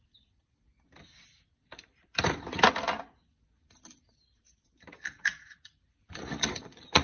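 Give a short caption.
L'OR Barista capsule coffee machine finishing its hot-water pour into a mug: a faint trickle.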